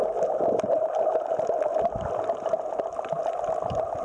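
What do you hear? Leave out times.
Muffled rushing and gurgling of water around a camera held underwater, with a steady hum running through it and irregular low surges.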